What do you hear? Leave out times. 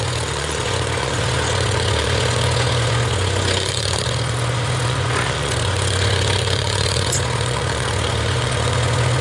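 Old tractor engine running as it drives.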